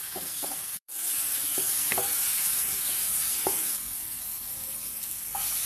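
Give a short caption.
Chopped vegetables, and later shredded chicken, sizzling in oil in a non-stick wok, stirred with a wooden spatula that gives light scrapes and taps against the pan. The sizzle is steady.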